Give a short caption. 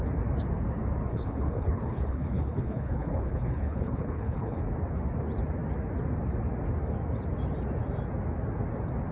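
Steady low outdoor rumble with scattered faint bird chirps and calls over it; the crossing's bell is silent.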